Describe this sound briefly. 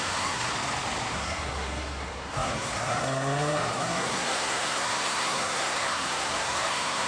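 Tatra 813 8x8 truck's engine working hard under load as the truck crawls through deep mud, revving up and falling back again and again.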